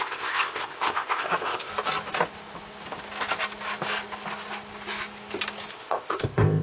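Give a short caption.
A foam-core Kerdi-Board wall panel being handled and worked into place in a small shower stall, with rubbing, scraping and light knocking, over a steady low hum.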